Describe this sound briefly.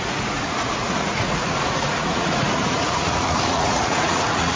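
Several toy electric trains running at once.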